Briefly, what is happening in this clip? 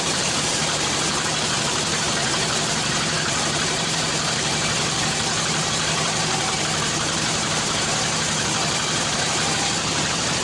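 Band sawmill running steadily, a loud, dense mechanical noise from its drive and band blade.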